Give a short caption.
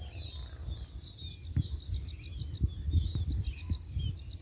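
Many small birds chirping and twittering in quick, short calls, over a low, uneven rumble of wind on the microphone.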